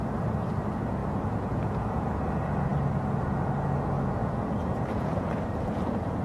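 Distant freight train rumbling: a steady low rumble, with a low hum standing out for a couple of seconds in the middle.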